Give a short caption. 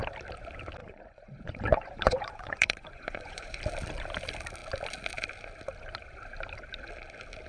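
River current heard underwater: a steady rushing, gurgling wash.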